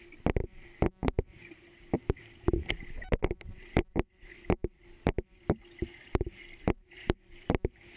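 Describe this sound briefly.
Underwater sound in a swimming pool.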